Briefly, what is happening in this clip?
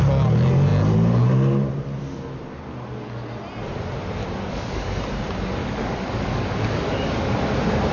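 Porsche 718 Cayman GT4 RS's naturally aspirated flat-six accelerating past.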